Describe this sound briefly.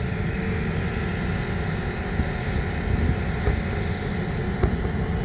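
Boeing 787 Dreamliner on final approach: steady jet engine noise with faint steady whining tones over it.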